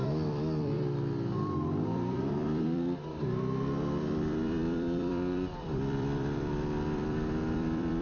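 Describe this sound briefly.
Zontes U single-cylinder motorcycle engine revved and launched hard, accelerating up through the gears. The note climbs and drops back at each of three upshifts.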